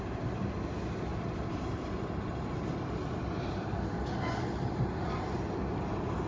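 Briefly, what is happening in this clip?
Passenger train running, heard from inside the carriage: a steady rumble of wheels on rails with a few faint clicks.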